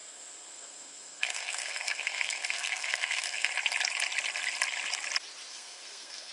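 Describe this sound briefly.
Outdoor countryside ambience of insects and birds.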